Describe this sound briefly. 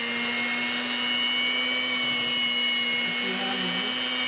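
Electric hand mixer running at a steady speed, its twin beaters whisking thin flour batter in a plastic tub: a constant motor hum and whine.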